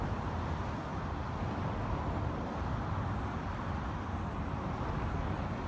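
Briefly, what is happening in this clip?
Helicopter flying overhead: a steady engine and rotor drone.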